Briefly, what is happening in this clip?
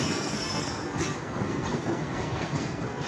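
Passenger train coaches rolling along the track, wheels clicking over rail joints with a steady rumble.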